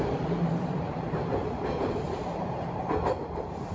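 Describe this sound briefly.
A TTC Toronto Rocket subway train pulling out of the station alongside the platform.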